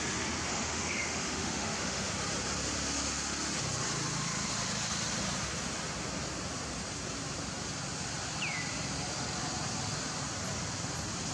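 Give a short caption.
Steady outdoor road-traffic noise.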